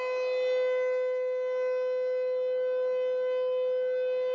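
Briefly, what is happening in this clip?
American Signal T-128 rotating outdoor warning siren sounding its steady alert: one loud, unchanging tone with no rise or fall in pitch, swelling and fading a little as the horn turns.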